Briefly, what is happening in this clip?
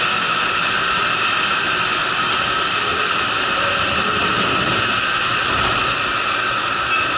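Ohmi Railway electric train pulling in along the platform and slowing to a stop.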